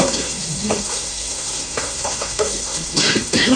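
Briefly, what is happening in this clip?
Onions and pepper sizzling in hot oil in a pan while being stirred with a spoon.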